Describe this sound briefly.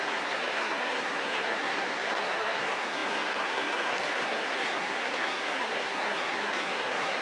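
Steady rain falling, an even hiss of many drops.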